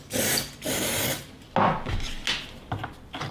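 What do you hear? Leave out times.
Hand work on wood.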